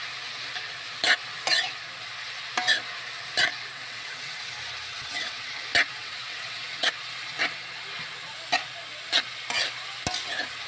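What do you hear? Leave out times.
Chopped papaya sizzling as it is sautéed in a metal pan, while a metal spoon stirs it, clicking and scraping against the pan at irregular intervals.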